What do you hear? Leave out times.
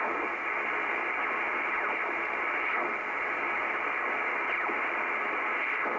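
Icom IC-R8500 communications receiver in upper-sideband mode being tuned across the 24 MHz shortwave range: a steady hiss of band noise, with a few brief whistles as carriers slide past the dial.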